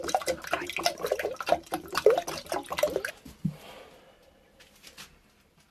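Water pouring in a stream from the bung hole of a small oak barrel into a glass measuring jug, splashing as the barrel is drained of its soak water. The pouring stops about three seconds in, followed by a single low knock.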